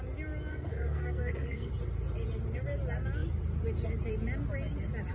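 City bus running, heard from inside the cabin: a steady low engine and road rumble that grows louder about half a second in, with a woman's voice over it.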